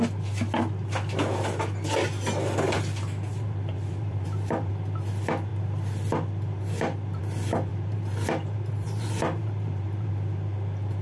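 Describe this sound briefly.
Kitchen knife slicing ginger on a cutting board.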